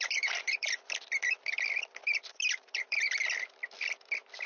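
Birds chirping, a dense run of short, wavering, high twittering notes.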